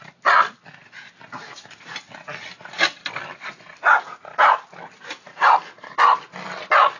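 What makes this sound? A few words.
dog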